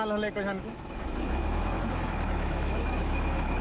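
Brief voices, then a motor vehicle's engine idling, a steady low rumble from about a second in that cuts off suddenly just before the end.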